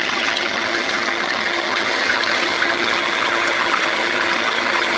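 Rings of dough deep-frying in hot oil in a black wok: a steady sizzle with many small crackles.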